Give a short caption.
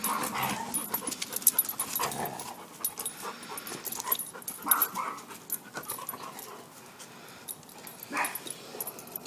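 Dogs whimpering and yipping in scattered short calls, with sharp clicks and knocks in between.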